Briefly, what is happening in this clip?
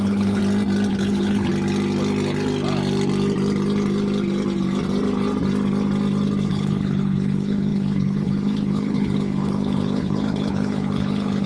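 Mazda RX-7 FD's twin-rotor rotary engine idling through its exhaust.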